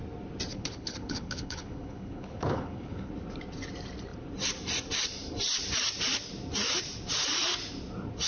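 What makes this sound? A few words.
compressed air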